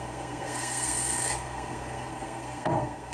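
A drag on a vape: a soft hiss with a faint high whistle for about a second as air is drawn through the atomizer. A single sharp knock near the end is the loudest sound.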